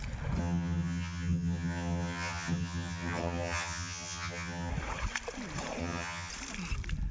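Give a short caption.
A cold-water swimmer wading in lake water, scooping and splashing water over himself with his hands: repeated splashing, over a low uneven rumble.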